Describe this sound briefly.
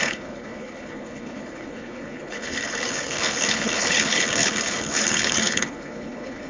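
Wood lathe spinning a pecan bowl blank while a bowl gouge cuts it in repeated passes. Each cut is a loud rushing scrape.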